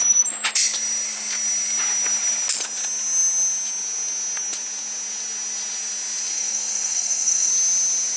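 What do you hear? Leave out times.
Steel square-tube frame clattering in short, separate bursts as it is handled and set down.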